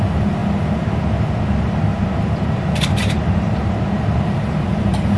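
Steady low background hum, with a short rustle of cotton shirting being handled and pinned about three seconds in.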